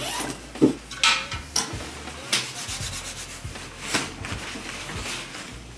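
Nylon jacket and padded coat rustling and swishing close to the microphone as the coat comes off and the arms are swung in a warm-up, in a series of uneven swishes.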